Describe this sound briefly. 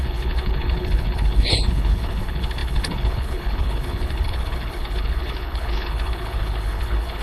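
Steady low wind rumble on a bike-mounted camera's microphone, mixed with bicycle tyres rolling over brick pavers.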